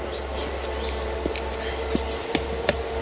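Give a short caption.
Electric multiple unit approaching from a distance, heard as a faint steady hum that grows slightly stronger.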